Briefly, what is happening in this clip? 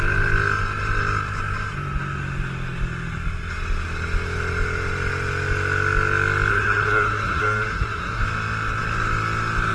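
Honda XR50 mini dirt bike's 49cc four-stroke single-cylinder engine running as the bike is ridden.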